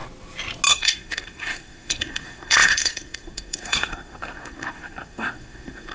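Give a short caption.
Cordless drill driver backing out the screws of a Schlage deadbolt in three short runs, each with a steady motor whine that spins up and winds down.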